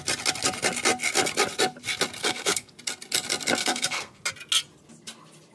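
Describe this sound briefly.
Hand saw cutting through green bamboo: quick back-and-forth rasping strokes in several runs, with short pauses between them.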